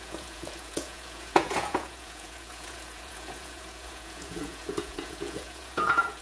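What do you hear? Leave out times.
Tomato and onion sauce sizzling steadily in a frying pan.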